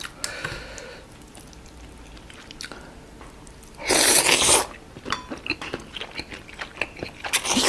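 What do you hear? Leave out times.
Close-miked eating of chewy noodles in spicy broth: several loud slurps of the noodles, with wet chewing and small clicks of the metal tongs in between.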